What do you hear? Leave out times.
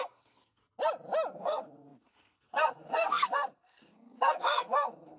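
A dog barking in quick, high-pitched runs of four or five barks, five runs in a row with short pauses between them.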